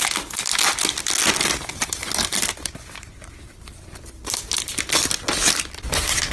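Clear plastic sleeve crinkling as a hardcover diary is handled and slid out of it. The crackling comes in a dense run, stops for a second or so, then comes again and thins out near the end.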